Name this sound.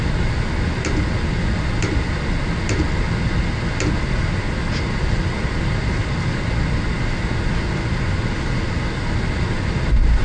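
computer clicks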